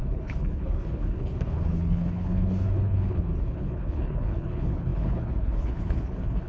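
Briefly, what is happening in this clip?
A car driving, heard from inside the cabin: a steady low engine and road rumble with tyre hiss on wet pavement.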